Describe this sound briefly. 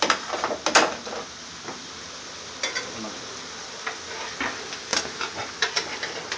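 A metal ladle scraping and clanking against an aluminium pan as a curry sauce is stirred, in bursts of quick clicks and scrapes. A steady low hiss runs between the bursts.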